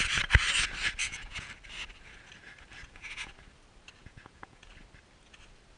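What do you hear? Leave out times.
Handling noise from a camera being lifted off the ground: a few soft knocks.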